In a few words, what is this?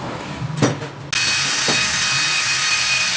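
angle grinder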